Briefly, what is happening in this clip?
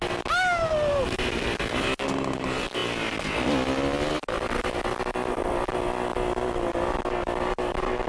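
Off-road vehicle engine being ridden, its pitch rising and falling again and again as it is revved and shifted.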